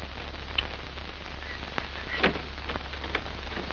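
Surface noise of an old optical film soundtrack: steady hiss and crackle over a low hum, with scattered clicks. A brief voice-like sound comes about two and a half seconds in.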